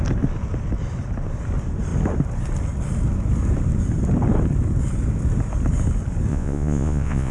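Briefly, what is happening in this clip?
Wind buffeting the camera microphone on a mountain bike riding fast on a dirt forest track, a steady low rumble with tyre noise and a few brief knocks from bumps.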